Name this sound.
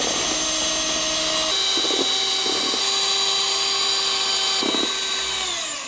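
frying chicken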